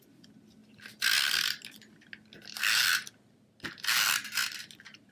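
Sheet of designer-series paper crinkling and rustling as hands handle it, in four short bursts of about half a second each, the last the shortest.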